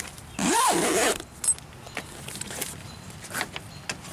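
Zipper on a Jeep soft-top side window being pulled around: one loud zip a little under a second long, its pitch rising then falling, followed by fabric rustling and small clicks as the panel is handled.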